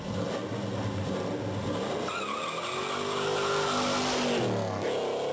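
1970 Chevrolet Chevelle launching hard and accelerating past, its engine revving up with tires squealing, then the pitch dropping as it goes by near the end.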